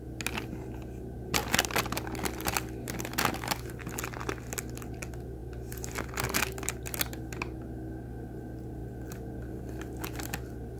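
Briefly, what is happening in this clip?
Plastic bag crinkling in irregular bursts as a cat noses into it and tugs at it with its mouth, over a steady low hum.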